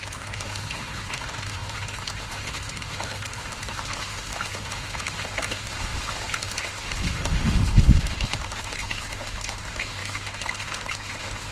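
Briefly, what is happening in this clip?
Water trickling and splashing steadily into a garden koi pond, over a steady low hum.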